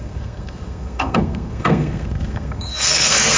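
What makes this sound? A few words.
power drill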